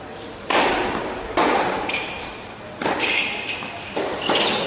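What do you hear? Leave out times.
Tennis rally in doubles.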